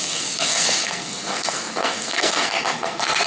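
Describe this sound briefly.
Paper wrapper crinkling and crackling as a jelly tablet is unwrapped and broken into pieces.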